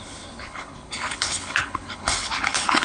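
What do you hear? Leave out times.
Product packaging being handled: two light clicks.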